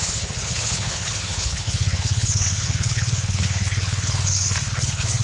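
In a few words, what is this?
engine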